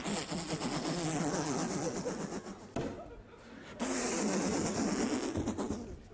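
Theatre audience laughing and applauding in two waves: a burst of about three seconds that dies away, then a second burst about four seconds in. There is a single sharp knock about three seconds in.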